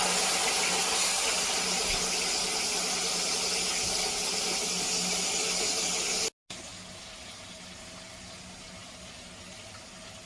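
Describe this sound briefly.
Chicken pieces sizzling in hot oil in a frying pan.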